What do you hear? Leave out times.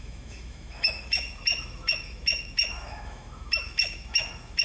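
Palm squirrel calling.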